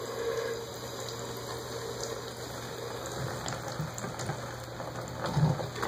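A thin stream of water trickling from a bathtub spout and pattering into the tub, with a soft bump near the end.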